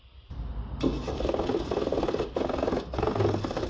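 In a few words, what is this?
wire brush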